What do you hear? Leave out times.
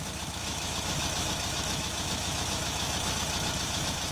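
Air-cooled flat-four engine of a 1970 VW Beetle idling steadily, warm, with its carburettor's choke fully open.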